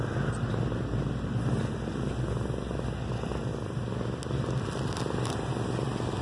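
Domestic cat purring steadily close to the microphone while being stroked, with a few faint ticks about four to five seconds in.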